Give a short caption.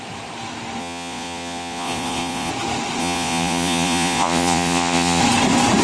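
A JR Freight EF210 electric locomotive hauling a container freight train approaches and passes, growing steadily louder.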